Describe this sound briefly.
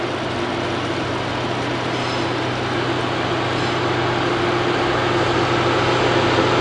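Diesel-hauled freight train passing.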